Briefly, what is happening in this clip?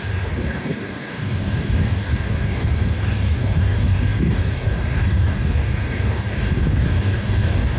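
Covered hopper cars of a long freight train rolling past: a steady rumble of steel wheels on rail.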